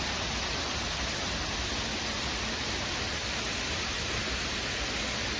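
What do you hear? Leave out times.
Steady rushing of falling water from garden cascades and fountain pools, an even hiss with no breaks.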